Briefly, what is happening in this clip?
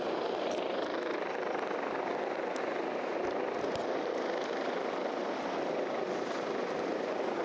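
Police helicopter flying low overhead, its rotors and engine making a loud, steady drone.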